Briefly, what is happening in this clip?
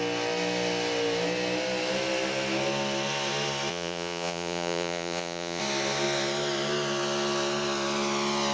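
Pro stock 4x4 pulling truck's engine running flat out under load as it drags a weight-transfer sled.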